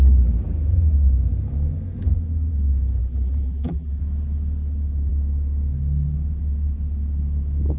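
BMW E36 engine running at low speed, heard from inside the cabin as a steady low drone while the car rolls slowly. One sharp click comes about four seconds in.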